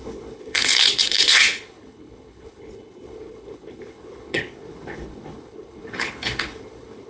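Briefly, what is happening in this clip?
Hard plastic toy kitchen pieces handled and set down: light clicks and knocks as toy vegetables go into a plastic basket and plastic toy plates are laid out and stacked.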